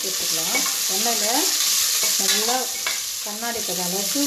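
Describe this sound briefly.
Sliced onions hitting hot oil in a metal pressure cooker and sizzling loudly, stirred with a spatula that knocks and scrapes against the pot a few times.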